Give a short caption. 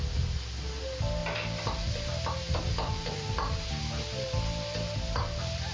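Ground pork sizzling and frying in a hot iron wok, with a metal ladle scraping and knocking against the wok as the meat is stirred and broken up.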